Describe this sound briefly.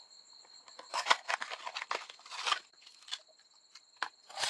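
Metal and glass parts of a small candle lantern clinking and rattling in bursts as it is handled, over a steady high trill like crickets.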